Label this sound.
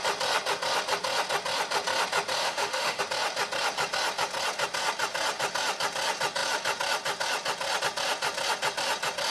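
generator engine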